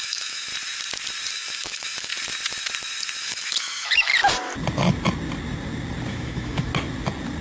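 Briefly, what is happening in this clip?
Scattered small clicks, taps and rattles of hands handling an e-bike controller's wiring, casing and tools on a wooden floor, over a steady hiss.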